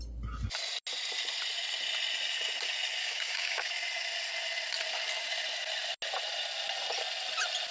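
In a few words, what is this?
faucet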